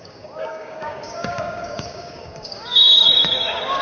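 Basketball dribbled on a hardwood court, with players' voices, then a sharp referee's whistle about three seconds in, held for about a second to stop play.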